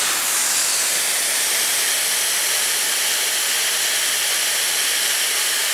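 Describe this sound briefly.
Compressed air rushing out of a Brute air compressor's tank through its pulled safety (pressure-relief) valve: a loud, steady hiss as the tank is emptied of pressure.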